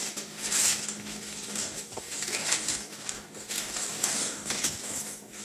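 Rustling and tugging of a quilted bedspread used as gift wrapping, pulled and bunched by hand in short uneven bursts, strongest near the start.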